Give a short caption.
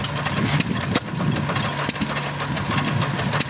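Antique single-cylinder stationary gas engine running, with a steady hum and a rapid train of sharp exhaust pops, driving a grinding mill through a flat belt.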